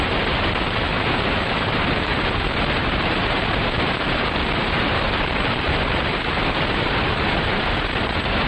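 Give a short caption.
Loud, steady hiss of static on a security camera's audio track.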